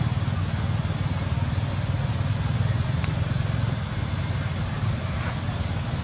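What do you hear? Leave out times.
Steady low background rumble under a constant high-pitched whine.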